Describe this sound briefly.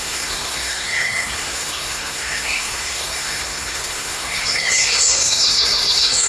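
Steady rush of water from a waterfall, with songbirds singing over it in three spells of fast trills and chirps.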